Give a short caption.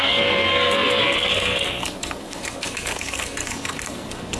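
Soundtrack of an old giant-grasshopper monster film.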